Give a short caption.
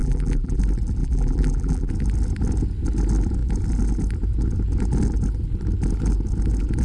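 Wind rumbling on the microphone of a bike-mounted camera while riding, together with the bicycle's tyres rolling over a gravel trail.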